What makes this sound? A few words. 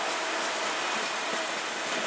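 train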